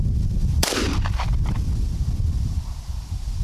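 Two shots from a Smith & Wesson SD9VE 9mm pistol, one about half a second in and one near the end, each with a short echo. Strong wind buffets the microphone as a steady low rumble throughout.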